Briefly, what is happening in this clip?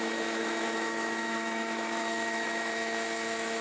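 Giant-scale radio-controlled Airwolf model helicopter with its main and tail rotors at speed, lifting off the grass and hovering low. It gives a steady whine of several tones over a rush of blade noise, wavering slightly in pitch as it takes off.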